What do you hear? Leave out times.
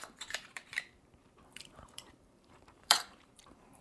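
Close-miked eating sounds of a man eating oyster from the half shell with a spoon.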